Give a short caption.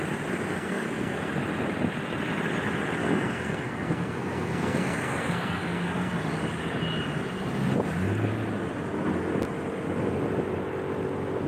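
Motorcycle engine running while riding in traffic, its pitch rising and falling several times with the throttle, over a steady rush of road noise.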